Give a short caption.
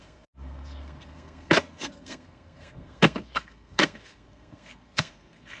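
A run of sharp knocks.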